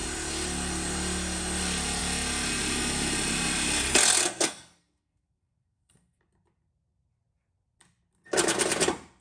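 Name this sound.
power drill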